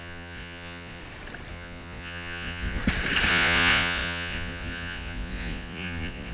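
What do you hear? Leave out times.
Shallow sea water lapping and washing around a camera at the waterline.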